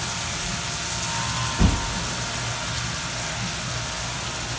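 Automatic car wash running: large foam brushes spinning against a vehicle with water spraying, a steady hiss over a low machine hum. One low thump a little under two seconds in.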